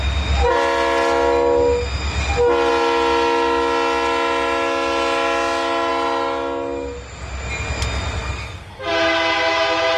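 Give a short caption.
Real locomotive multi-chime air horn sounding a series of long and short blasts, each a chord of several notes.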